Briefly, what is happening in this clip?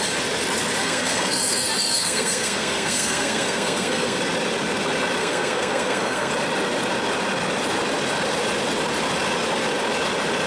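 Freight train passing over a grade crossing.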